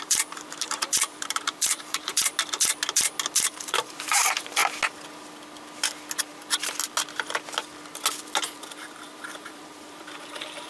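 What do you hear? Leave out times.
Handling noise on a plywood workbench.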